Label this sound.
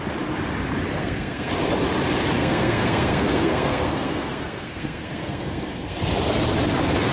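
ocean waves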